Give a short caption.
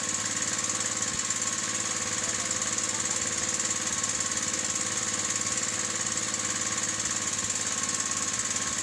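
Small engine running steadily at a constant speed.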